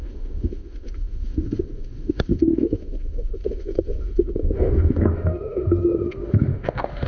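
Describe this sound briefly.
Water gurgling and sloshing close to the microphone, a dense low rumble with many small pops and clicks that grows louder.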